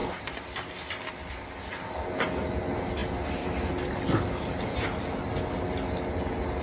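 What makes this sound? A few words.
insect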